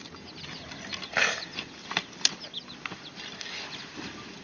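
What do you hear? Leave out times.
Chickens clucking now and then.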